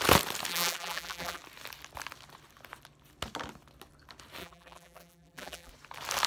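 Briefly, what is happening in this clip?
Plastic mailer bag crinkling and rustling as it is cut open with scissors and handled, in irregular bursts.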